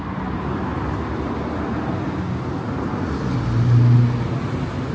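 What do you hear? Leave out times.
Motor traffic passing on a city street.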